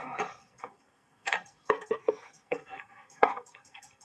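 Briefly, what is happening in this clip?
Irregular metallic clicks, clinks and knocks of tools and parts as a double fusee clock movement is tightened into its wooden drop dial case, some coming in quick clusters.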